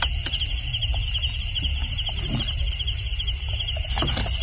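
Night insects trilling steadily in fast, even pulses over a low rumble, with scattered light clicks and knocks as carp are worked out of a gill net.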